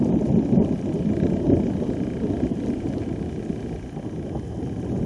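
Distant thunder from a cloud-to-cloud storm, rumbling low and without a break, easing a little past the middle and building again near the end.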